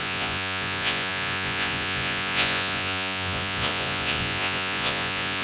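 Wrench clicking on the nuts that clamp a newly fitted blade in a rebar cutting machine as they are turned tight: about a dozen sharp, irregular metal clicks over a steady workshop hum.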